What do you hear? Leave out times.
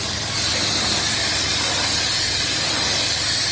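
Pressure washer spraying.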